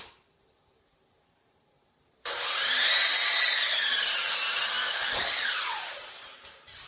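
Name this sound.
miter saw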